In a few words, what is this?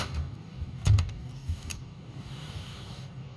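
handling noise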